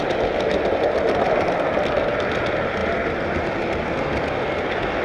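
Model train rolling along the layout's track, heard from aboard one of its cars: a steady rolling rumble of wheels on rail with light irregular clicking.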